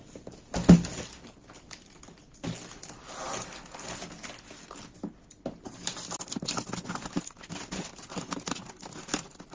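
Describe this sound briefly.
Packing tape being cut with scissors and torn off a cardboard shipping box, with cardboard and tape crinkling and rustling and many small knocks as the box is opened and the inner boxes are lifted out.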